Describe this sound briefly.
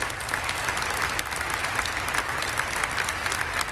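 Sustained applause from a large congregation, many hands clapping at once in a dense, even patter.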